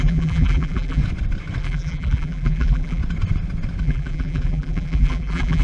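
Alpine coaster sled running down its metal rail track, a loud, continuous, uneven low rumble from the wheels on the rails.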